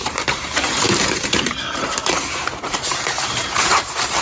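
Torn paper photo prints rustling and crinkling as the pieces are picked up and gathered by hand, in many small irregular crackles.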